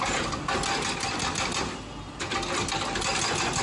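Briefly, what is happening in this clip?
Hydraulic breaker on a Komatsu PC200 excavator hammering a concrete road slab in several bursts of rapid blows, with the excavator's diesel engine running steadily between them.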